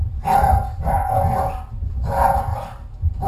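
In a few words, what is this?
dog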